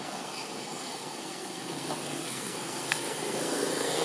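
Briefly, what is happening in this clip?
A motor vehicle passing.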